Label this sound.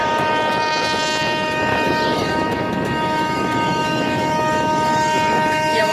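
ship horn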